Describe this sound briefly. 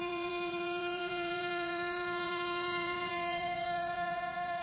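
CNC router spindle cutting a sheet of MDF, a steady high whine with dust extraction rushing through the hose on its brush shoe.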